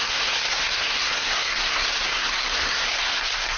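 Studio audience applauding steadily, a dense even clapping.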